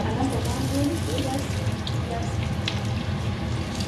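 Slices of bread frying in hot oil in a pan: a steady sizzle with scattered small pops and crackles, while tongs lift and turn one slice.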